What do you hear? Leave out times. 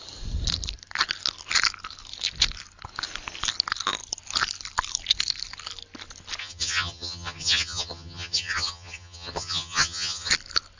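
ASMR ear-licking mouth sounds.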